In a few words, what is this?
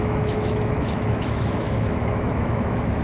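paper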